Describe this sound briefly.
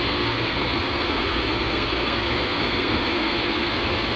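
Steady hiss and hum of a telephone conference-call line with nobody speaking, unchanging throughout; the recording has a sound-quality fault that leaves this noise on the line.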